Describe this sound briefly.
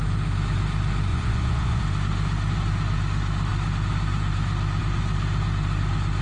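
Diesel engine of heavy construction machinery running steadily at an even speed, a deep constant hum with no revving.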